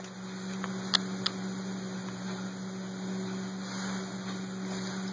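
Steady low electrical hum over faint background hiss, with a couple of faint ticks about a second in.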